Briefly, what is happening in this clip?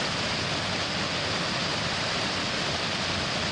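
Rain-swollen mountain stream rushing steadily over rocks and small cascades, a loud, even sound of water.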